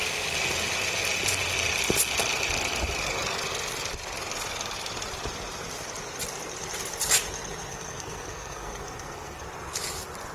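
Two-stroke brushcutter engine easing down from high revs and running on at low speed, the sound gradually fading. A sharp click comes a little under 7.5 seconds in, and a few smaller ones follow near the end.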